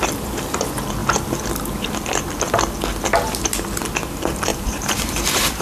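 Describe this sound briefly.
Close-miked chewing and mouth sounds of a person eating crab stick salad from a fork, with many short sharp clicks and smacks.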